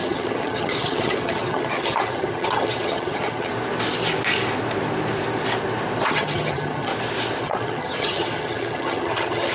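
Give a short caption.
Paper pages of a coloring book being turned by hand: rustling.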